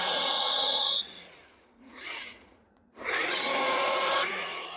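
Stihl MSA 140 C battery chainsaw cutting into wood in two bursts, with the electric motor's whine over the chain rasping through wood. The first cut stops about a second in and the saw spins down. After a short blip, the saw winds up again about three seconds in for a second cut, which fades out near the end.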